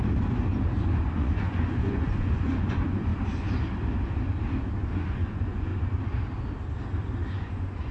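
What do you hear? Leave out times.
Freight cars of a trash train rolling away on the track, their wheels' low rumble and clatter fading steadily as the train recedes.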